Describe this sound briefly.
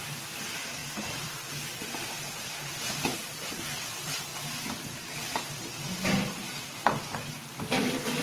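Chicken pieces sizzling in hot oil in a non-stick wok, stirred with a wooden spatula that scrapes and knocks against the pan now and then. The chicken is being fried with salt so that it lets out its water.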